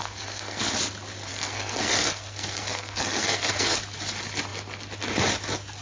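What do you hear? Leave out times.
A golden retriever ripping and crumpling tissue paper wrapping, tugging with its teeth while pinning the paper with a paw. The rustling and tearing comes in irregular bursts.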